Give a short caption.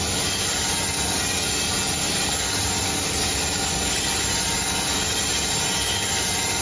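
Crankshaft grinder's abrasive wheel grinding a rod journal of a spinning crankshaft under flowing coolant.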